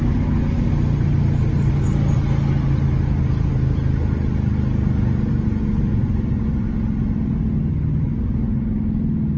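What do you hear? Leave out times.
2020 Dodge Challenger R/T's 5.7-litre HEMI V8 with its mid mufflers deleted, a loud, steady exhaust drone while driving, rising and falling a little in pitch.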